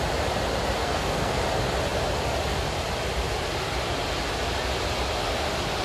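Interior running noise of an MTR C-Train electric multiple unit travelling between stations: a steady rumble and rush of wheels on rail and air past the car, with no clicks or rhythm and no change in level.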